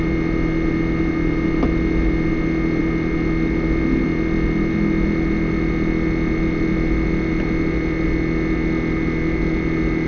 Sound effects > Objects / House appliances
MACHAppl-Blue Snowball Microphone Frigidaire Mini Fridge Or Cooler, Turn On, Run, Off Nicholas Judy TDC
A Frigidaire mini fridge or cooler turning on, running and turning off.
Blue-brand, cooler, run, frigidaire, Blue-Snowball, mini-fridge, turn-on, turn-off